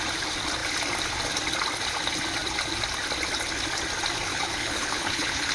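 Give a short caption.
A small stream running steadily: an even, unbroken wash of flowing water.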